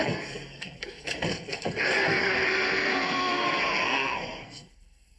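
Banging and crashing at a wooden door: several sharp knocks, then a longer, loud, clattering din that stops abruptly about four and a half seconds in.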